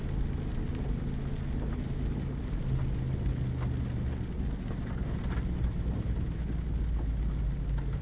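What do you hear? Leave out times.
Pickup truck engine running steadily, heard from inside the cab, over a low rumble of tyres on a wet, rutted dirt road.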